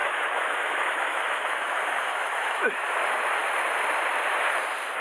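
Mountain stream rushing over rocks in a small cascade close to the microphone, a steady rush of water. A brief downward-sliding sound cuts through about two and a half seconds in.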